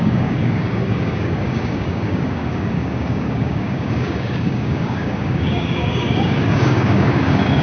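Steady street traffic noise with wind rumbling on the phone's microphone, and a faint high tone briefly about six seconds in.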